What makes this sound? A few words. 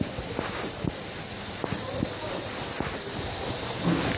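footsteps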